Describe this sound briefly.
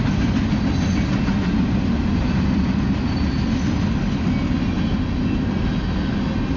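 Freight cars of a Union Pacific train rolling past: a steady, loud rumble and rattle of steel wheels on the rails.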